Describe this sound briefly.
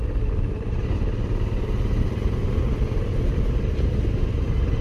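Motorcycle running steadily on the move under a heavy low rumble. Its note rises and falls gently now and then.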